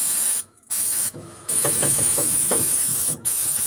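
Aerosol spray can hissing in four bursts, the longest about a second and a half in the middle.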